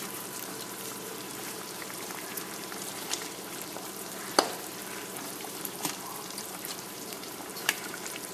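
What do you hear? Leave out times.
Chicken pieces simmering in garlic and oil in a frying pan, giving a steady faint sizzle.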